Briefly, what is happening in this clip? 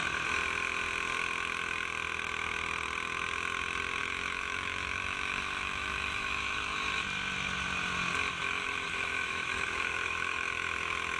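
A single-cylinder four-stroke clone racing kart engine fitted with a blue restrictor plate, running hard under racing load and heard from an onboard camera.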